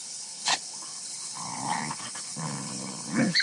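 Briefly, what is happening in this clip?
Kishu x Shikoku puppies and an adult dog play-fighting.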